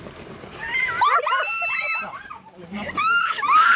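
High-pitched voices shrieking and squealing in two stretches, about a second in and again near the end, with no clear words.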